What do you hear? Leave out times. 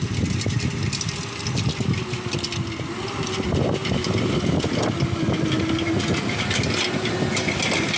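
McCormick X8 tractor engine running steadily at low revs as it pulls a 12-foot disc through the ground, with scattered clicks and knocks over the engine note.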